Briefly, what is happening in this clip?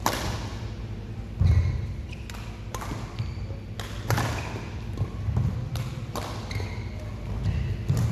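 Badminton rally: a series of sharp racket strikes on the shuttlecock, with footfalls thudding on the court and short shoe squeaks on the court mat, ringing in a large hall.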